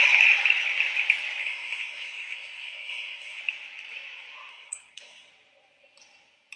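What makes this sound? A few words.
basketball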